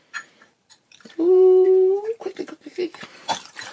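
A cork stopper squeaking as it is twisted out of a rum bottle: one steady squeal of about a second that rises in pitch just as it comes free. A few light knocks and clicks follow.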